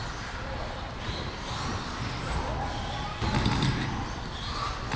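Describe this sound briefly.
Brushless electric 1/10-scale RC buggies racing on a carpet track: a steady mix of motor whine and tyre noise, with indistinct voices in the background and a few knocks.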